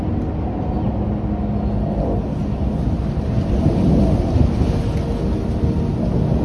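Gusty wind rumbling on the microphone and blowing through a tree, with a stronger gust about halfway through.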